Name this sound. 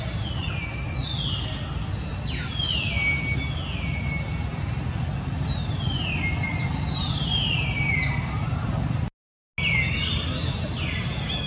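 animal call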